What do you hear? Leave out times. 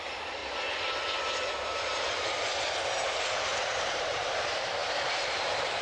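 Boeing 737-800's CFM56 jet engines on landing.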